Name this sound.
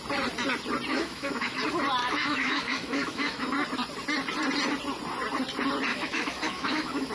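ducks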